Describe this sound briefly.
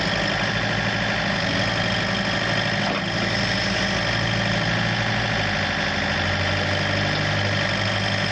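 John Deere 110 backhoe's 2.2-litre TNV88 four-cylinder diesel engine running steadily.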